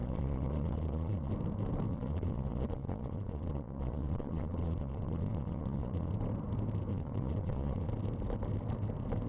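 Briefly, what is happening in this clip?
Steady wind buffeting the microphone.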